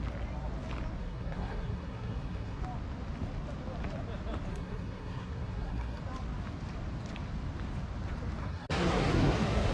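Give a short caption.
Krka waterfalls.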